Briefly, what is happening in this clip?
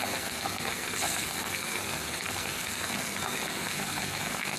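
Pot of rice in tomato broth at a rolling boil.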